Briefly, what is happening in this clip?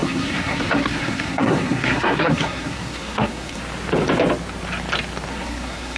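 Footsteps of several men in boots walking away on a dirt street.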